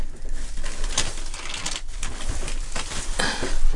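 Handling noise from packaging being moved about: irregular crinkling and rustling of plastic bags and cardboard with small taps and scrapes, close to the microphone.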